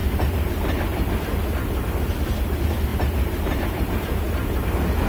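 Steam train with passenger cars rolling along the track: a steady low rumble with the clickety-clack of wheels over the rail joints.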